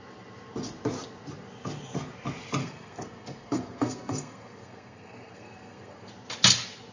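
Wooden spoon stirring a thick bean and chorizo sauce in a non-stick wok, a run of soft knocks and scrapes against the pan. Then one sharp knock about six and a half seconds in.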